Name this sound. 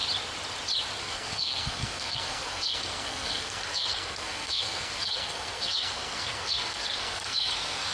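chirping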